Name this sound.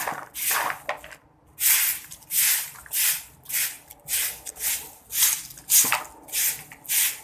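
broom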